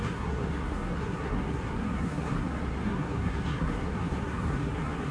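Steady low rumble and hum of room noise, with no distinct events.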